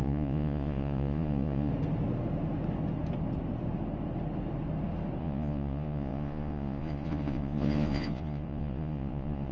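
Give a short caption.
Cab interior of a Volvo FH540 tractor unit on the move.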